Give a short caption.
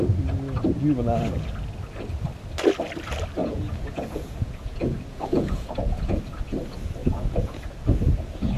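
Indistinct low talk in a small open fishing boat, over a low wash of water and wind noise.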